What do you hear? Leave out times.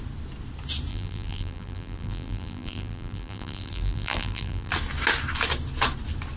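A stack of thick journaling cards handled and shuffled by hand.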